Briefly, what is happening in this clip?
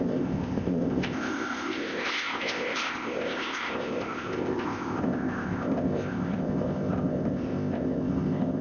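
Citroën DS3 rally car's engine revving hard through gear changes, with its pitch rising and falling, as it drives on a gravel stage. Later the engine sound carries on with swooping revs over a busier background.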